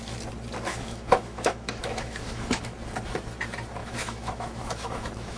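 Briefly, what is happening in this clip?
Hands handling a cardboard box and plastic-wrapped items on a wooden table: scattered rustling, crinkling and light taps.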